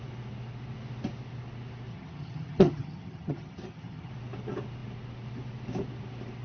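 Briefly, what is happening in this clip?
Metal exhaust pipe sections clinking and knocking as they are handled and pushed together for a test fit.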